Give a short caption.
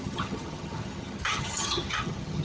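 Red wine being spat into a jug used as a spittoon: a few short noisy spurts of liquid and mouth sounds.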